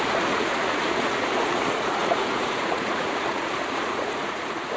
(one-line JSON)
{"title": "Sveio, Norwegen - Norway, Holsvik, small stream", "date": "2012-07-20 17:00:00", "description": "On a steep hill in a forest. The sound of a vivid small stream with fresh cold water.\ninternational sound scapes - topographic field recordings and social ambiences", "latitude": "59.70", "longitude": "5.54", "altitude": "24", "timezone": "Europe/Oslo"}